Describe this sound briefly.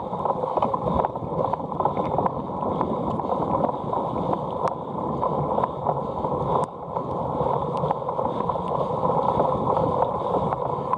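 Steady rushing noise of wind on the microphone and tyres rolling over grass while a cyclocross bike is being ridden, with scattered sharp clicks and rattles from the bike.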